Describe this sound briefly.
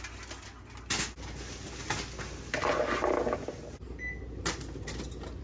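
Food prep in a kitchen: diced vegetables spooned and dropped into aluminium foil packets.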